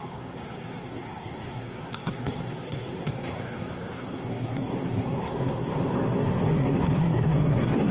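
A few light metallic clicks and clinks, four in a second and a half, as a motorcycle carburetor and a small screw are handled. A low background rumble swells gradually through the second half.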